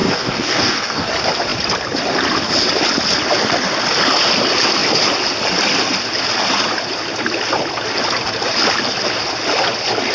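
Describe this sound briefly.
Water rushing and splashing along the hull of a small sailboat under sail, with wind buffeting the microphone.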